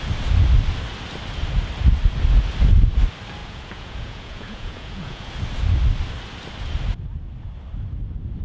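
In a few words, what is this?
wind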